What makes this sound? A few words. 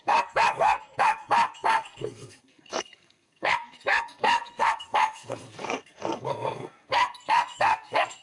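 dog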